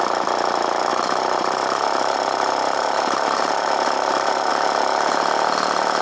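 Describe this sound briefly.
Tartan 22 cc two-stroke model engine, converted to spark ignition, running steadily on a test stand and turning a propeller.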